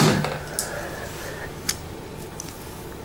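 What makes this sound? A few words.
laugh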